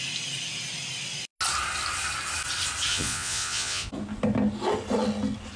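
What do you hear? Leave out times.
Spray bottle spraying cleaner over shower tile and a tub.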